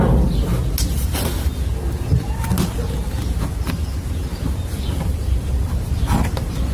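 Needle-nose pliers tapping and scraping on thin tinplate cans as a tomato paste can insert is pushed down into a cat food can, giving a few scattered sharp metallic clicks, the loudest about a half and two and a half seconds in.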